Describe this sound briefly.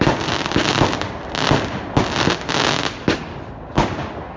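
Emperor Fireworks' Thor's Hammer 42-shot firework cake firing its shots one after another.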